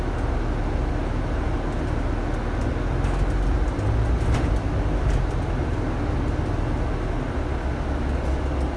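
Double-decker bus heard from its upper deck while driving: a steady low engine drone and road rumble, growing a little louder for a couple of seconds near the middle.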